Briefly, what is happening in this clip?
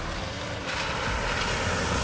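Off-road SUVs, among them a Jeep Wrangler and a Lexus GX, driving one after another through a shallow creek crossing: engines running while water splashes and rushes around the tyres, with some wind on the microphone.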